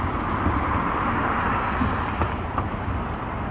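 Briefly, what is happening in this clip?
City street traffic noise over a steady low rumble.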